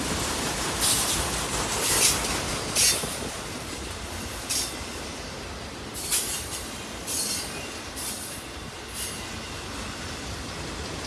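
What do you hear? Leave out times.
A freight train of autorack cars rolling past close by: a steady rumble of steel wheels on rail, broken by scattered short, sharp clanks.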